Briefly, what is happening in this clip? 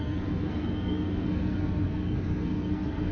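Steady low machine hum from the parked Airbus A300-600ST Beluga while its nose cargo door is being raised.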